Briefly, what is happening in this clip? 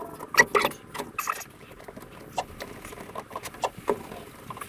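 Brush scratching and dabbing as contact adhesive is spread on a panel.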